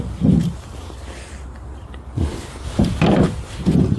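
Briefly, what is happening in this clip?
Cut Lindera glauca (spicebush) branches knocking and clattering against each other and the table as they are shifted by hand. The knocks are irregular.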